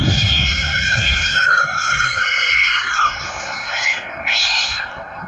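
Cat yowling during mating: one long, wavering yowl lasting about three seconds, then two short rising cries as the mating pair break apart.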